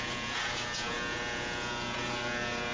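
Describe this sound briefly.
Corded electric hair clippers running with a steady buzz while cutting hair close to the scalp, with three brief louder strokes as the blades pass through hair.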